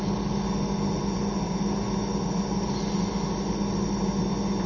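A steady low hum with a faint hiss behind it, even throughout; the slow pour of thick soap into the funnel makes no sound that stands out.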